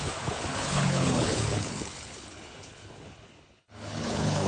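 Twin-propeller Britten-Norman BN-2 Islander passing low overhead on landing approach, its engines and propellers droning with the pitch falling as it goes over. After a sudden cut near four seconds, a second Islander rises in and passes over the same way.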